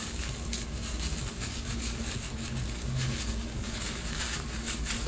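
Tissue paper wrapping crinkling and rustling as a small wrapped gift is unwrapped by hand: a run of quick, soft crackles.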